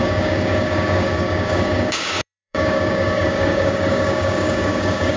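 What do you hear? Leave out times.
Motorised wheel running steadily with a constant motor whine and a rumbling clatter, while a metal turning tool scrapes the spinning plaster mould, with a few sharper scrapes and knocks.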